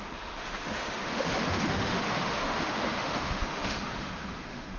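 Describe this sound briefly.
Small sea waves washing over rocks and pebbles at the shoreline, rising and easing, with some wind on the microphone.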